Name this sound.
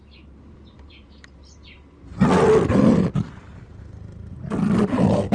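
bird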